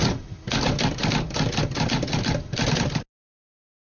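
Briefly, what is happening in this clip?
Typewriter keys clacking in quick, uneven runs.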